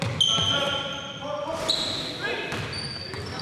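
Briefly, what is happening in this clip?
Basketball dribbling and bouncing on a hardwood gym floor, with players shouting and calling out on court, echoing in a large gym.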